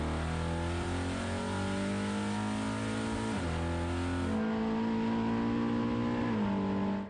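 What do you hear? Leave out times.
1969 Camaro's big-block engine at full throttle in a standing-mile run, heard inside the car: its pitch climbs through each gear.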